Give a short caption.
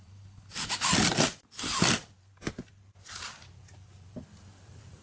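Short bursts from a Makita cordless impact driver driving screws through a steel hinge into pine, mixed with knocks and scrapes of the wooden parts being handled. There are about five brief bursts.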